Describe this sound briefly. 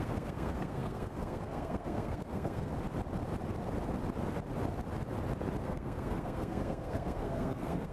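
Wind buffeting the microphone of a boat running at speed, over the steady drone of its outboard motor, whose faint tone wavers up and down now and then.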